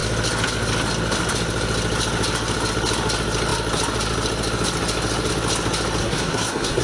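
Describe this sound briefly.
Fiat 880DTH tractor's diesel engine running steadily while powering a Gallignani 146 Special small square baler. The baler's mechanism clatters in a fast repeating rhythm over the engine.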